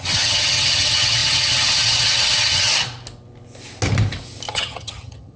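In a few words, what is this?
cordless screwdriver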